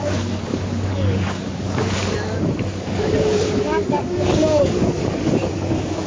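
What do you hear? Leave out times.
Tour boat's engine droning steadily, with water rushing past the hull and wind buffeting the microphone.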